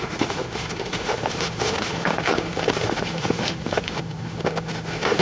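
Nylon backpack being handled: fabric rustling with scattered small clicks, and a louder rasp near the end.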